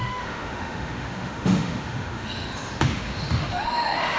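Indoor volleyball rally: three sharp hits of the ball, roughly a second and a half apart. Sneaker squeaks and voices from players and spectators pick up and grow louder near the end.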